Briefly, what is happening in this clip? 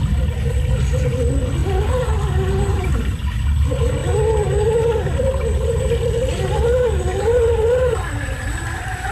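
Electric motor and gear drive of a 1/10 scale RC crawler whining as it wades through creek water, the pitch wavering up and down with the throttle. Water rushes and sloshes underneath.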